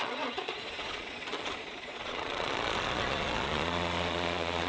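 John Deere farm tractor's engine running, its low steady note growing louder and more even about halfway through.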